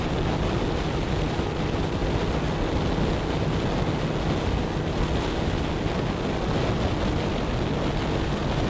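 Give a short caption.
Wind rushing over the camera microphone at highway speed, with the steady drone of a 2007 Suzuki SV1000S's V-twin engine at a constant cruise underneath.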